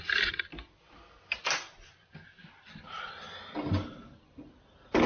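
A tall window being opened by hand: rustling and handle clicks, then the shutters pushed open, with a loud knock near the end.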